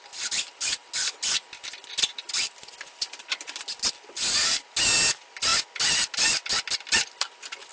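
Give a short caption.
Hand-tool handling at a wooden workbench: many short clicks and scrapes as drill bits, tools and a steel saw plate are picked up and set down.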